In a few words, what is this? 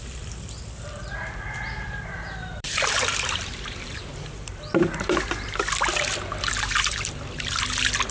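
rice washing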